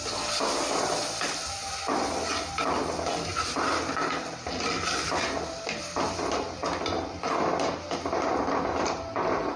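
Metal spoon scraping and knocking against the inside of a clay cooking pot as a thick ground masala paste is stirred, in irregular strokes starting about half a second in.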